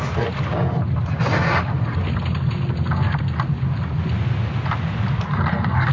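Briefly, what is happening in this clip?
Sonification of Earth's magnetic field during the Laschamp excursion, built from recordings of creaking wood and rumbling stones: a steady deep rumble with several bursts of creaking and crackling rising over it.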